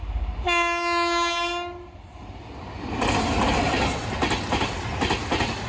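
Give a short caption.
Indian Railways express passenger train passing close by.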